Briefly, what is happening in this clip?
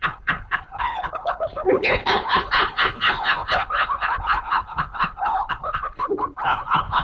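A man laughing loudly and at length in rapid, evenly spaced 'ha-ha' pulses.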